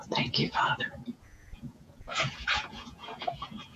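A soft whispering voice, heard in two short breathy spells: one about half a second in and another just past two seconds.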